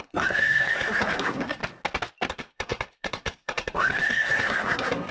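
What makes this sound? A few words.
horse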